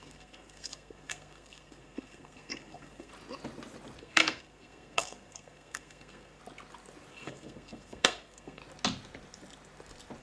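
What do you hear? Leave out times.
Close-up eating sounds of people tearing into whole roast chickens by hand: biting, chewing and the ripping of meat and skin, with scattered sharper clicks and knocks.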